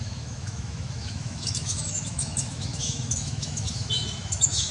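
Infant long-tailed macaque squealing in a string of short, high-pitched cries from about two seconds in, typical of a baby monkey crying while being weaned. A steady low rumble runs underneath.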